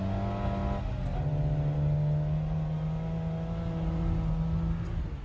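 Car engine heard from inside the cabin under hard throttle, its pitch climbing, then dipping about a second in, then held high and steady before easing off near the end.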